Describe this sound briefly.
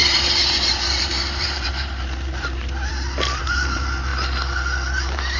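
Redcat Gen8 RC crawler's brushless motor and drivetrain whining as the truck climbs a dirt trail.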